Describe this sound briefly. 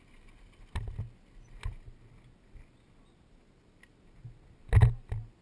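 Mountain bike rolling down a gravel road, heard through a helmet camera: mostly quiet with a few scattered rattles and knocks over bumps.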